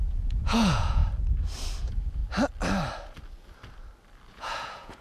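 A skier breathing hard with effort: about four heavy, gasping breaths, the first few with a groan in the voice that falls in pitch, the last one quieter, over a low rumble on the microphone.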